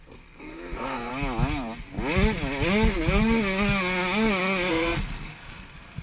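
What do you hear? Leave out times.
Dirt bike engine heard from on board, revving in repeated rising and falling sweeps as the rider accelerates and backs off.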